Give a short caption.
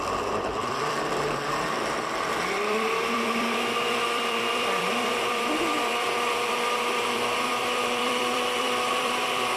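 Countertop blender puréeing a thick salsa of roasted tomatoes, onion, garlic and spices, the chunky red mix turning smooth.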